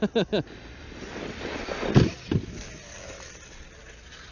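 Arrma Talion 6S RC truck's brushless motor and tyres rising as it speeds up, with two sharp thumps about two seconds in as it leaves the ground, then a fainter falling whine while it flies.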